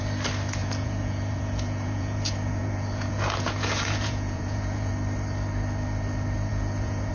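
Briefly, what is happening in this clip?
A few faint clicks and a brief crinkle as a plastic parts bag and a small clear plastic case are handled, over a steady low hum.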